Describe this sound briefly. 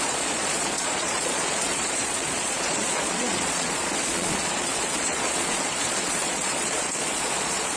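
Steady rain falling, a continuous even hiss with a few faint drip ticks.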